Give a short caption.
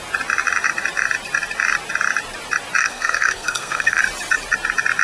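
RBGT-62 Geiger counter clicking fast and irregularly through its audio output, the clicks running together into a tinny crackle with brief gaps. It is counting radioactive contamination in dust wiped from a CRT TV, at a rate above background.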